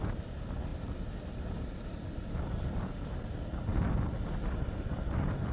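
Wind rushing over the microphone of a moving motorcycle, with the low rumble of the ride underneath. It swells briefly about four seconds in.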